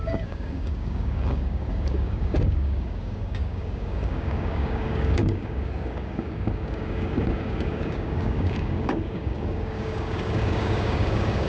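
A 2014 Ford Explorer idling steadily and quietly, with four sharp clunks as the hood is released and opened; the loudest comes about two and a half seconds in.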